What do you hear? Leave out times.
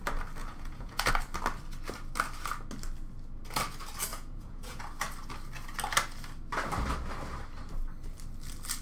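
Trading card pack wrappers crinkling and tearing as hockey card packs are opened, with the cards handled, in a run of irregular short rustles and clicks.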